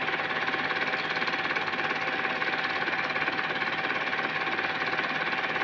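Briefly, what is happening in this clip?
Home-movie film projector running: a steady, even mechanical clatter and whir from the film advancing through the mechanism, with a faint steady tone over it.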